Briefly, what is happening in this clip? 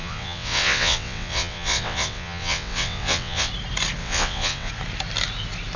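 Onion being sliced on a boti, the upright curved blade used in Bengali kitchens.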